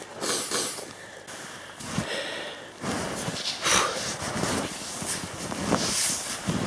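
Footsteps crunching through deep snow at an irregular pace, with heavy breathing.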